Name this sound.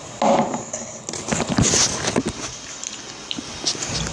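handling noise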